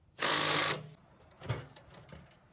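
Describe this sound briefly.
Cordless drill-driver running in several short bursts.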